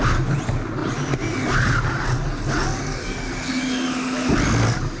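Electric OpenRC F1 car driving on a concrete floor, heard from on board: a whine that rises and falls in pitch over a rough, rattling rumble from the drive and wheels, with a steady hum for about a second past the middle.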